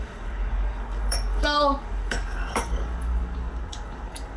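A few light, scattered clinks of a metal fork against a ceramic bowl and plate while eating.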